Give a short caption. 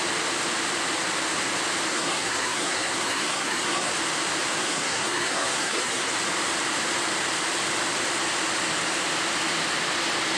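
Heavy rain falling steadily, a dense, even hiss with no breaks.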